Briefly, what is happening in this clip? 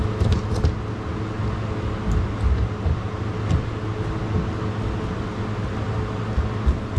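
Surfskate on Carver CX trucks rolling and carving back and forth across a plywood mini ramp: a steady low rolling noise from the wheels on the wood, with occasional sharp clicks and knocks from the board.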